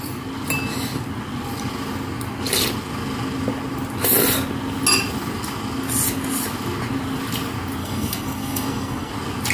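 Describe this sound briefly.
Metal spoon clinking and scraping against a ceramic soup bowl now and then, about a dozen separate clinks, over a steady low hum.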